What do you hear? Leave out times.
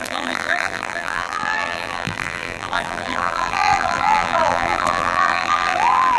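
Several voices calling out and talking over one another during a soccer match: players on the pitch and people around it.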